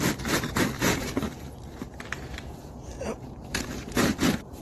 Sound effects > Objects / House appliances
Someone shovelling snow.